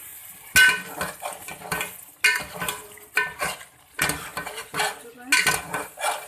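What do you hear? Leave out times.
A metal spoon clinking and scraping against a steel cooking pot while stirring chicken in its gravy. There are a couple of single knocks.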